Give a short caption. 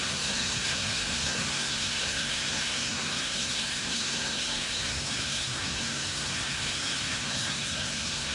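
Hot oil in a deep fryer sizzling steadily while chicken wings fry.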